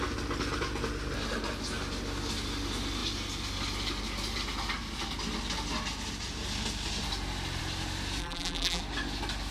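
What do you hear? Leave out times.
John Deere 1025R compact tractor's three-cylinder diesel running steadily while a rear scrape blade drags through loose gravel, with crunching and clicking of rock under the blade.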